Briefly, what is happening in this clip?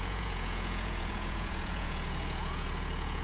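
Sonalika DI-35 tractor's diesel engine running steadily under load as it pulls a disc harrow through dry soil.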